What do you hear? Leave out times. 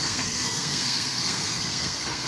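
Backpacking canister stove on a gas canister: gas hissing from the open burner.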